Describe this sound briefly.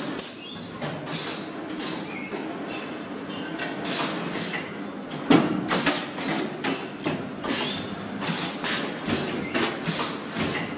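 Pneumatic high-frequency welding machine at work.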